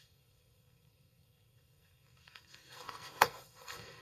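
Hands handling a craft-foam sheet and elastic cord on paper: soft rustling that starts about two and a half seconds in, with one sharp tap about three and a half seconds in as the foam is lifted and turned.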